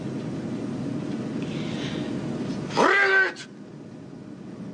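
A low steady rumble. About two and a half seconds in, a person gives a short, loud, high-pitched cry that rises and then holds for about half a second. The rumble drops away as the cry ends.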